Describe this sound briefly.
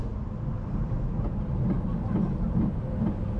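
Vekoma Family Boomerang coaster train being hauled backwards out of the station and up the lift hill: a steady low rattling rumble from the lift and wheels.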